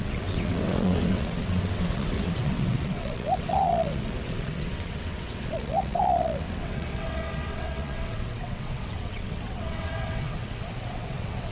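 Spotted doves cooing: two call phrases about three and six seconds in, then more cooing for a few seconds after, over a steady low hum.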